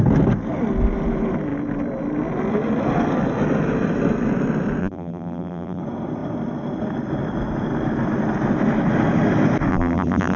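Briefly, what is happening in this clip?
Radio-controlled 1/10-scale crawler's brushed electric motor and geared drivetrain running, with a whine that rises and falls as the throttle changes.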